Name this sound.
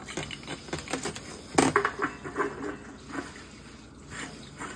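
pipe fittings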